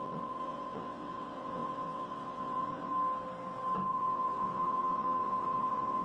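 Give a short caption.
Stepper motors of a CNC router driving the gantry through a homing cycle at a fast seek rate.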